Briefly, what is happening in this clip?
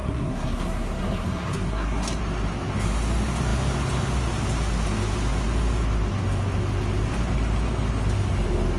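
Volvo bus's engine running, heard from on board as the bus drives, its low note stepping up and down several times.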